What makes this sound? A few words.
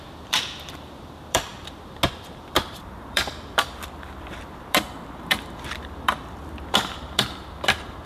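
hatchet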